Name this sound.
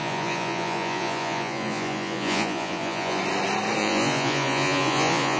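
tractor engine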